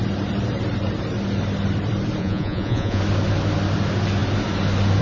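Steady low machine hum under an even hiss.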